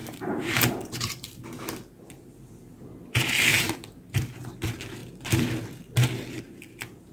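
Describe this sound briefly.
Soft, scattered clicks of coral beads knocking together and nylon fishing line rustling as hands thread beads.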